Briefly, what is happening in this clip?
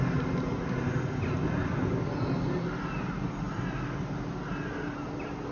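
A train crossing a stone railway viaduct.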